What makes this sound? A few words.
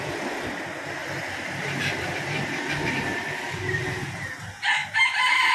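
rooster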